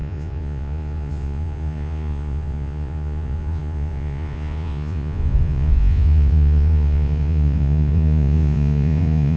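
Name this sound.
bus engine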